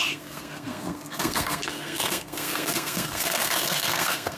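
Sealing tape being ripped off a cardboard box, tearing the paper surface of the cardboard with it, in several short rasping pulls, the longest near the end.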